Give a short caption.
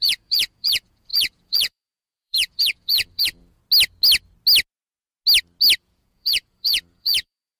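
Chicks peeping: loud, short calls that each fall steeply in pitch, given in quick runs of two to four.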